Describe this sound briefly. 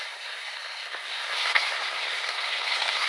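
Raw potato slices sizzling in hot lard on a steel disc-harrow frying pan, stirred with a metal spatula that clinks against the pan a few times.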